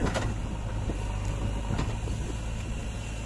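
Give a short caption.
JCB 3DX backhoe loader's diesel engine running steadily while the backhoe arm digs and swings soil into a truck.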